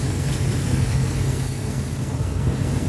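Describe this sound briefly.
Tractor-driven grain thresher running steadily, the tractor's engine giving a constant low hum under the rushing noise of the threshing machine.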